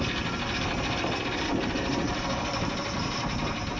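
Steady, loud noise of a party boat's engine running, mixed with wind buffeting the microphone.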